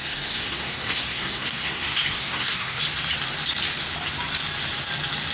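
Masala-coated small fish frying in oil in a pan: a steady sizzle dotted with small crackles and pops.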